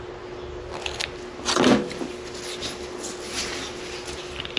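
A single short, sharp snip of line cutters closing on braided fishing line to trim the tag end of a double uni knot, about two seconds in, with a few faint clicks of the tool and line being handled.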